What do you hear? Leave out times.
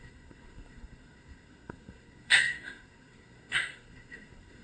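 Pembroke Welsh corgi puppies giving short, high-pitched yips while play-wrestling: four quick barks.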